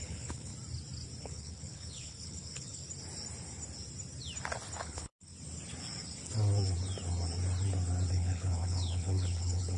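Insects chirring in a steady, high-pitched chorus, with a low rumble underneath that grows louder about six and a half seconds in; the sound drops out for an instant near the middle.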